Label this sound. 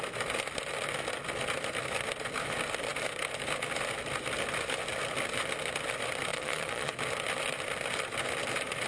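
race car engine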